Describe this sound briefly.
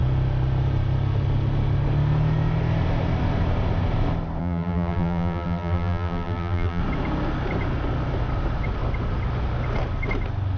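Motorbike engine running while riding along.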